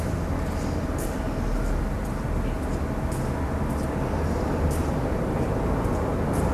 when the evening falls, every day, the dog follows with its barking the church bells.
Pavia, Italy